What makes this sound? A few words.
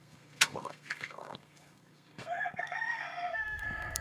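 rooster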